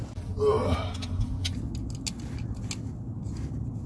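Scattered sharp metal clicks and scrapes of an adjustable oil filter wrench being fitted and worked against a stuck oil filter, with a short effort sound from the worker about a second in.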